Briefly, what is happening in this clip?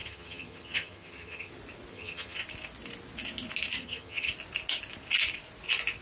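African grey parrot picking and tearing at a foraging toy with its beak: faint, irregular snipping and crackling clicks.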